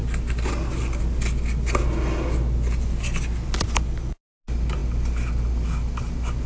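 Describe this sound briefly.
Small irregular clicks, taps and rubbing of toiletries and a plastic mouth guard being handled at a bathroom sink, over a steady low hum.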